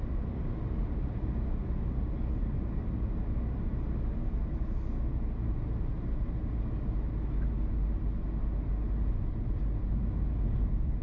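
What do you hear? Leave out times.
A car driving along a road: a steady low rumble of tyre and engine noise with no changes.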